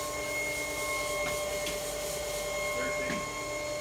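Steady hum of running machinery with a constant whine held at several pitches, and a couple of faint clicks.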